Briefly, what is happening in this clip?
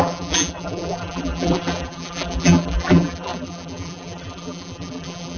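Clatter from fishing gear being handled in an ice-fishing house.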